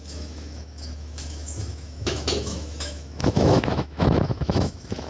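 A run of light clicks and rustles, then a quick cluster of sharper knocks and clatters in the second half: small kitchen handling noises.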